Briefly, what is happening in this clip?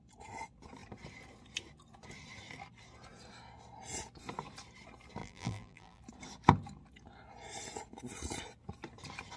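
A man eating cup ramen close to the microphone: noodles slurped in several short bursts, chewing, and chopsticks clicking and scraping against the cup. One sharp click stands out late on.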